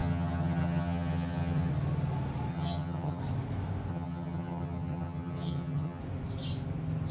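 Steady low mechanical hum, like a running engine, with a short falling squeak right at the start and a few faint high chirps in the second half.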